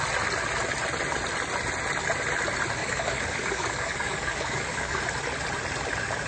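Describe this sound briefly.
Water pouring from a stone spout into a shallow pool, splashing steadily.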